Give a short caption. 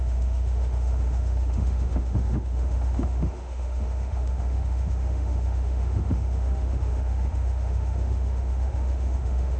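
Cessna 172S Skyhawk SP's four-cylinder Lycoming engine and propeller running at low power as the aircraft taxis, a steady low drone heard from inside the cabin.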